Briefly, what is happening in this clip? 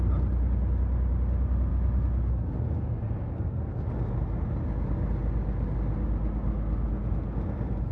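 Truck engine and road noise heard from inside the cab while driving.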